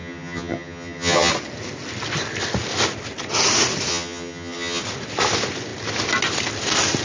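Scattered knocks, clicks and rustling at irregular intervals, the sharpest clicks coming about two-thirds of the way through.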